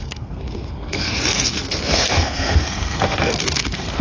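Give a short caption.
Rustling and crackling as courgette plant leaves and stems are handled during picking.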